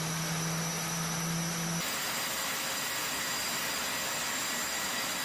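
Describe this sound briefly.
Jet engines of carrier-based F/A-18 Super Hornets running on the flight deck. The noise is steady with a high turbine whine that shifts slightly in pitch, and the level jumps at several cuts.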